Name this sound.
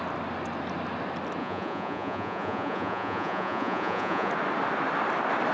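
jet airliner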